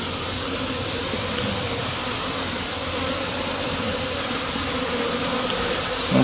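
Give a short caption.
Honey bees buzzing steadily around an opened top-bar hive.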